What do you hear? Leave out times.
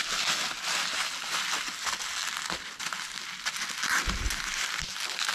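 Plastic bubble wrap crinkling and rustling as it is handled and unwrapped.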